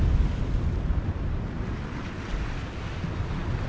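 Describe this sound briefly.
Wind buffeting the microphone in gusts, over the steady wash of small waves breaking on the rocks below.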